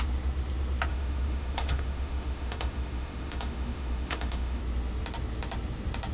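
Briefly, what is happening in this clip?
Computer mouse and keyboard clicks: a dozen or so short, sharp clicks spread irregularly, several coming in quick pairs, over a faint steady low hum.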